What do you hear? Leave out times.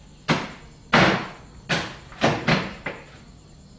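Cleaver chopping through a whole roast pig.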